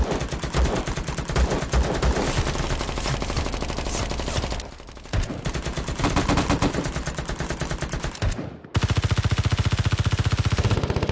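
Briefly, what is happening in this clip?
Sustained automatic gunfire from assault rifles and machine guns: dense, rapid strings of shots that overlap, broken by a few short lulls.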